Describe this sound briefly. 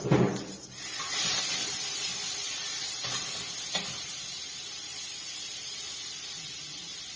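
Margarine sizzling in a hot wok.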